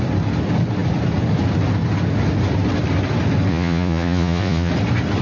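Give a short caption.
Miniature ride-on Shinkansen train running along its narrow-gauge track, a steady rattle of wheels on the rails.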